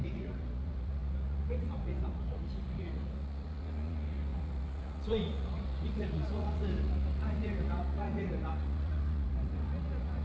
Ministry of Education, Taipei City, Taiwan - occupied the Ministry of Education
Protest site, High school students occupied the Ministry of Education
Please turn up the volume a little. Binaural recordings, Sony PCM D100+ Soundman OKM II